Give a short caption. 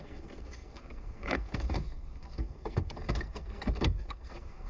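Plastic knocks, scrapes and clicks of an aftermarket double-DIN radio in its plastic dash kit being pushed into the dash opening.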